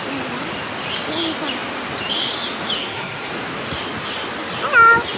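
Steady rushing of a mountain river running over rapids. About four and a half seconds in comes one short, loud, high-pitched call.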